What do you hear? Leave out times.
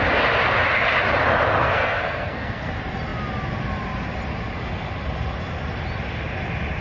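Boeing 737 jet engines on the landing rollout.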